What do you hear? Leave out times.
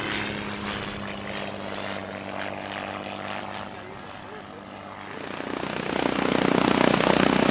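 Single-engine propeller aircraft: a trainer's engine fading as it flies past.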